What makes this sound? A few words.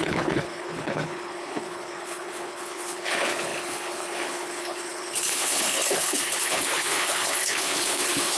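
water sprayer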